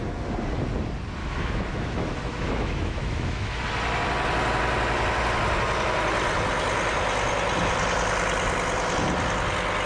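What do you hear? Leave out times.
Diesel engine of a farm loader running continuously, its note changing a few times as it works. A few short knocks are mixed in.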